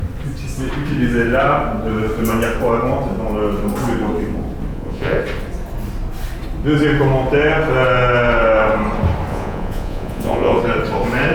Quartier des Bruyères, Ottignies-Louvain-la-Neuve, Belgique - A course of legal matters
In the faculty of law, a course of legal matters.